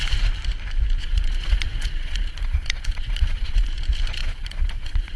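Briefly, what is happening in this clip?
Mountain bike descending a muddy, snowy trail: a steady low wind rumble on the microphone with tyre hiss and frequent small rattles over the rough ground.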